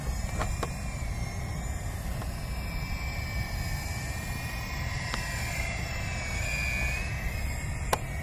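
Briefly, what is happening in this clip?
Radio-controlled coaxial helicopter in flight.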